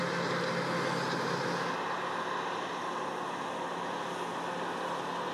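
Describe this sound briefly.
Massey Ferguson 7360 PL Beta Paralevel combine harvester running steadily while cutting and threshing grain: a continuous engine drone under the noise of the header and threshing gear. The pitch and tone shift abruptly a few times.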